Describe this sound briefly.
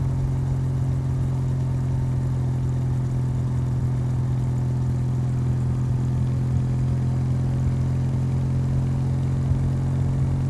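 Kawasaki W800's air-cooled parallel-twin engine running through its stock exhaust at a steady cruise on the open road.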